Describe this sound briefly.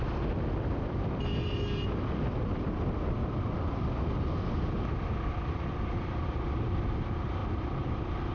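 Steady wind and road noise of a motorcycle riding on a highway.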